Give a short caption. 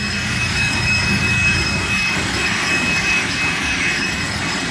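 Cordless Ryobi leaf blower running with a steady high whine and rush of air, blowing rinse water off a car's paint.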